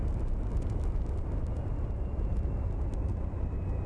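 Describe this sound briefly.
Motorcycle riding at road speed, heavy wind buffeting on the microphone over the engine, whose pitch rises and falls slowly as the bike takes the bends.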